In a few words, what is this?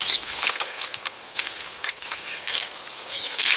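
hand cultivator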